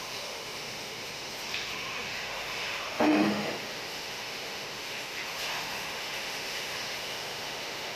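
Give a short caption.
Batter-coated chicken pieces deep-frying in hot oil in a pan.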